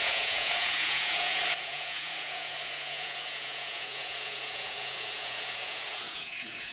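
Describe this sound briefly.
Angle grinder with an abrasive disc grinding a steel air-conditioning compressor clutch pulley.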